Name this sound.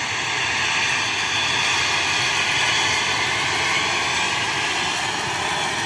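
jet airliner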